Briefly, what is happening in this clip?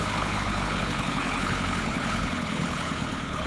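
John Deere 2755 tractor's 3.9-litre four-cylinder turbo diesel running as the tractor drives about, its pitch shifting a little with the throttle.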